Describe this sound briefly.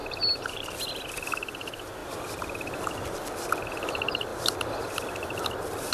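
Buff-breasted sandpipers giving quiet clicking calls: half a dozen short, rapid ticking trills with single sharp clicks between them, from a male in wing-raising courtship display. A steady outdoor ambience runs underneath.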